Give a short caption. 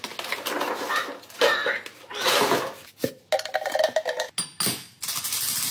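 Irregular metallic clanks, clicks and knocks of tools and parts being handled.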